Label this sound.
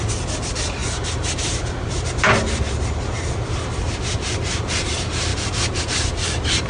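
sanding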